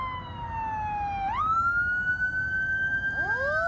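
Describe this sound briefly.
Fire engine siren wailing as the truck drives past.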